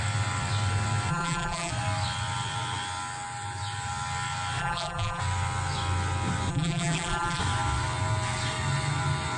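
Electric hair clipper running with a steady hum while cutting a fade at the back of the neck, worked over a comb.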